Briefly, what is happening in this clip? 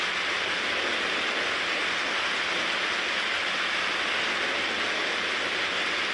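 Heavy rain pouring down steadily: an even, unbroken hiss that does not let up.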